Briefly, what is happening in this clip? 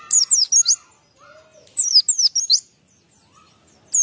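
White-eye (pleci) singing.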